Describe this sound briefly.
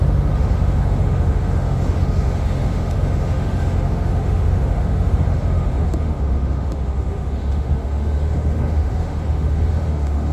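Vehicle engine running steadily while driving, with tyre and road noise.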